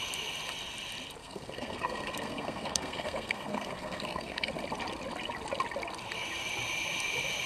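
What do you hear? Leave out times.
Scuba diver breathing through a regulator, heard underwater.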